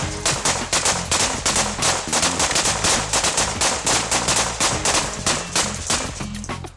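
Rapid fire from two rifles shooting together, an AK-47 (7.62×39 mm) and an M16-style rifle (5.56 mm), into a ballistic glass windshield: dense, overlapping shots, several a second, breaking off near the end.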